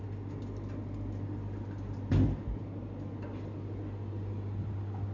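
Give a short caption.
Flake ice machine running, its compressor and air-cooled condenser fan giving a steady low hum.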